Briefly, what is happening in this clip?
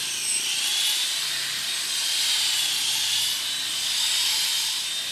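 Electric rotary polisher running with its pad pressed on a car door, buffing dull paintwork: a steady high whine whose pitch wavers as the pad is worked over the panel.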